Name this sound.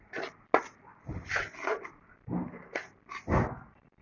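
sizzling pan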